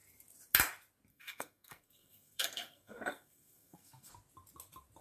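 Kitchen handling noises as a glass olive oil bottle is handled and a metal spoon is picked up off the counter: a few sharp clicks at the start and about half a second in, a short scraping rustle about two and a half seconds in, then faint light ticks.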